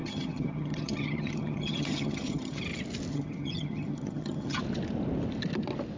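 Water sloshing against a kayak hull under steady wind, with scattered small clicks and knocks of gear and handling on the kayak, and a pair of sharp knocks about five and a half seconds in.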